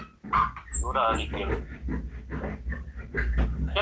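A man speaking in Kannada, reading a story aloud, over a low steady hum. There is a short loud sound at the very start.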